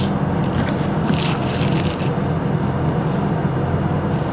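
Soy sauce poured from a bottle into a small glass bowl, a few faint splashy glugs, over a steady low hum.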